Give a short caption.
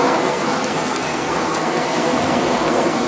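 Floodwater running steadily in a flooded street after heavy rain.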